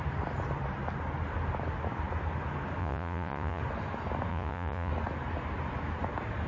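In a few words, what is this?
ambient noise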